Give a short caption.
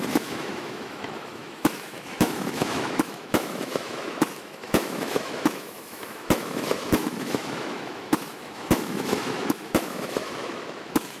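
Total FX Royal Thunder Pro firework cake firing a rapid sequence of shots.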